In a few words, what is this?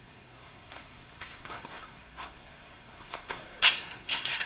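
ratchet wrench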